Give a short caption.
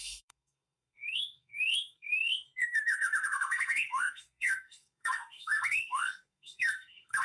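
Male white-rumped shama singing.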